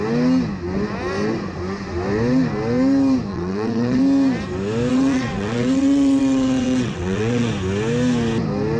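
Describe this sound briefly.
Snowmobile engine revved hard and eased off over and over as the throttle is worked through deep powder.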